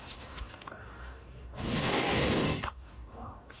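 A single breath blown hard through the rubber hose of a furnace's inducer pressure switch, a burst of rushing air lasting about a second, beginning about two seconds in. It is a check that the hose is clear of blockage such as cobwebs.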